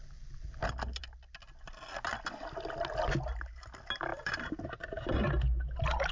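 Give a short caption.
Water sloshing and gurgling around a spearfisher moving through a river, over a steady low rumble, with scattered sharp clicks and knocks.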